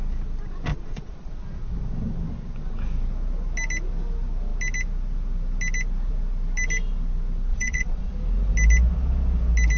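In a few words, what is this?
car engine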